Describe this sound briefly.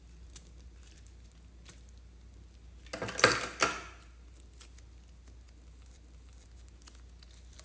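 Hands working a yellow plastic container to get soft clay out of it: scattered small plastic clicks and crinkles.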